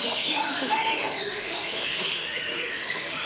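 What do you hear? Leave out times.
White-rumped shamas (murai batu) singing in a contest, several birds at once: a dense, unbroken stream of overlapping chirps and whistled phrases.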